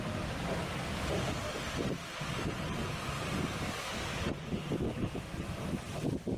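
Steam locomotive venting steam from low beside its wheels in a loud, steady hiss that drops away about four seconds in, with scattered knocks and clanks underneath. A brief thin squeal sounds at the very start.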